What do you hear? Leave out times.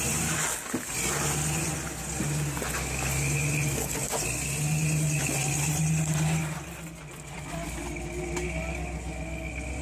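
Early Ford Bronco's engine running at low speed as it crawls over rocks, swelling up in repeated bursts of throttle and easing back between them.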